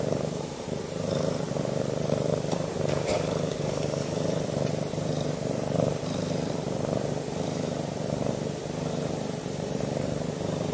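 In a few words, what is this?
cat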